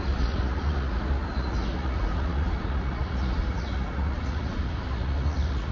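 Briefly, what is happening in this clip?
Steady station ambience with a strong low rumble, and a few faint, short high chirps now and then.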